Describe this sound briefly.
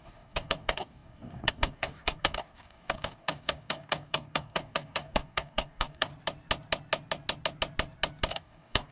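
Hand hammer striking a red-hot steel sickle blade on an anvil, forging it.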